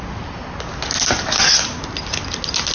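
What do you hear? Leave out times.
Foil Panini Prizm card-pack wrappers crinkling and tearing as packs are opened, with cards being handled.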